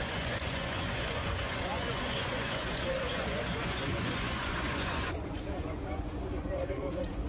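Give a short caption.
A road vehicle drives past close by.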